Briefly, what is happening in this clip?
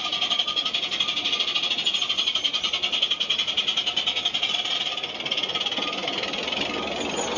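Live-steam model locomotive (a modified Cheddar Models Iver) running with its coaches, a fast, even chuffing from its exhaust over a steady hiss.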